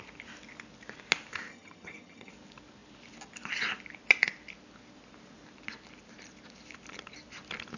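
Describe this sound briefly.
Scottish Fold cat crunching dry kibble: a quick irregular run of small crisp crunches.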